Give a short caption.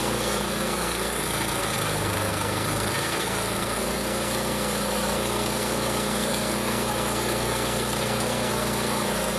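A multi-purpose chopper/shredder/grinder running steadily under load, its blades grinding material that pours out of the outlet as a dense, even mechanical din.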